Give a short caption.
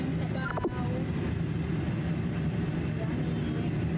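Loud, steady low mechanical rumble, with faint voices underneath.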